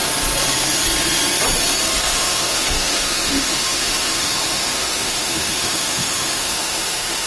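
An iRobot Roomba robotic vacuum running on a hardwood floor: a steady hiss from its vacuum fan and brushes, with a faint hum, getting slightly quieter over the seconds.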